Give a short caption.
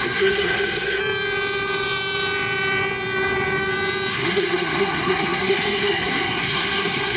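RC racing boats' motors running flat out, a steady whine that drifts only slightly in pitch.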